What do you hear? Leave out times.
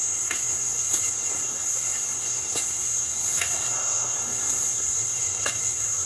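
Steady high chirring of crickets or other insects.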